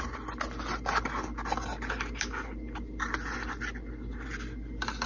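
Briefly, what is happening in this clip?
Small cardboard box being handled and opened by hand: scraping and rustling of the card.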